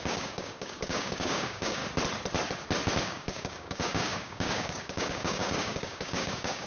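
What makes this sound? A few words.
firecracker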